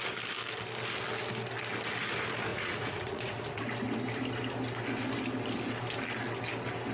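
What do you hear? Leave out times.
A kitchen knife chopping zucchini on a plastic cutting board, a sharp knock with each cut at an uneven pace.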